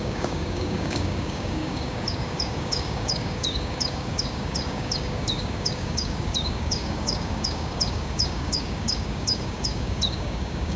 Antonienstraße, Bitterfeld-Wolfen, Deutschland - chemical nature
A recording of a seemingly intact natural habitat dwelling over chemical waste in the polluted grounds of Bitterfeld. If you go down to the ground, you get the smell of strange evaporations.
Binaural mix from an ambisonic recording with a Sennheiser Ambeo